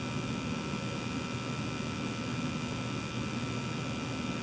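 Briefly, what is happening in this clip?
Natural-gas furnace firing with its burners lit and the circulating blower not yet on: a steady, unbroken mechanical noise with a low hum and a few constant high whining tones.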